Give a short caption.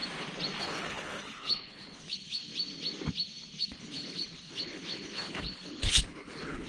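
Forest birds singing, with many short high chirps repeating throughout, over scattered footfalls and twig snaps on wet ground.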